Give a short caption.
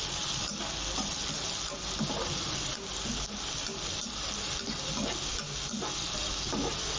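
Chopped tomatoes and onions sizzling in hot oil in a frying pan, with a spatula stirring and scraping them around the pan in scattered clicks and knocks.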